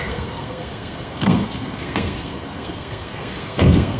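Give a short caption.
The car alarm's piezo buzzer gives two short steady high beeps as its welcome sound when the smart key comes near. A string of clicks and thumps follows from the driver's door being opened and shut.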